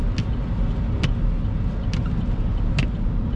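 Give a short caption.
Steady low road and engine rumble of a car driving on a wet road, heard from inside the cabin.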